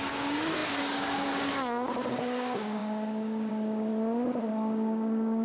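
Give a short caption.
Racing car engine at high revs, holding a steady note.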